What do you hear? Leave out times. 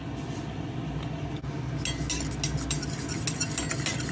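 Sliced onions frying in oil in a metal kadai, sizzling as a metal spatula stirs them, scraping and clinking against the pan.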